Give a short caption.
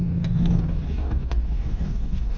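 Ford Bronco's engine running hard under load on a rough trail.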